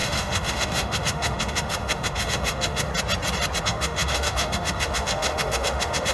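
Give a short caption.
White strobe ground firework (Disco Flash White) burning, giving a rapid, even stream of small pops for the whole time.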